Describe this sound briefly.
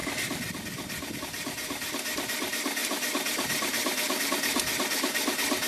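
Small steam engine running steadily under load at about 40 psi, driving an alternator, its exhaust beating in a rapid, even rhythm.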